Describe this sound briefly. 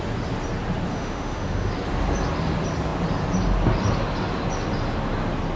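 Steady outdoor background noise with a low rumble, over which small birds chirp briefly again and again.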